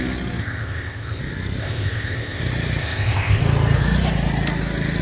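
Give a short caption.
A motor vehicle drives past.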